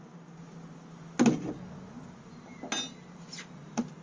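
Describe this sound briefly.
Metal hive tool prying the top cover of a wooden beehive loose, with several sharp cracks and knocks.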